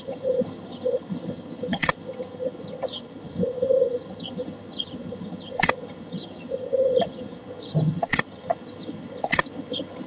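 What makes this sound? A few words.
mouse click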